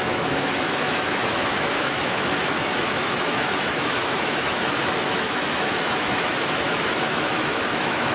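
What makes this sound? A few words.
smelter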